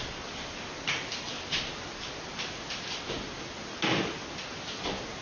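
Uneven light taps of a crutch tip and sandalled footsteps on a tiled floor, with one louder knock about four seconds in.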